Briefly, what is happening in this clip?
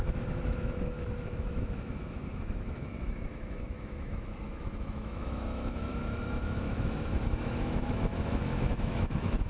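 Suzuki V-Strom's V-twin engine heard from the rider's helmet camera.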